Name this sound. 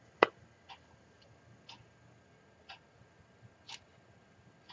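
clock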